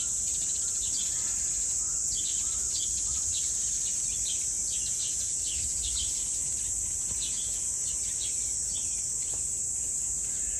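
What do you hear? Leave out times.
Steady high-pitched insect chorus with scattered short bird chirps over a low outdoor rumble.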